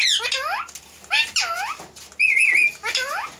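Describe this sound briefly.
Rose-ringed (Indian ringneck) parakeets vocalizing: a run of short, high warbling calls and squeaky whistles, some with a fast wavering trill, broken by brief pauses.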